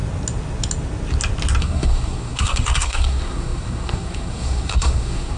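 Computer keyboard typing: scattered key clicks, with a quick run of keystrokes from about two and a half to three seconds in.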